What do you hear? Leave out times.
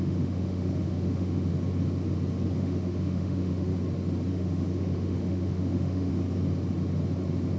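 Small high-wing propeller plane's engine and propeller heard from inside the cabin in flight: a loud, steady low drone with rushing air noise over it.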